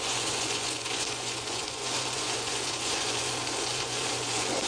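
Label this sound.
frying food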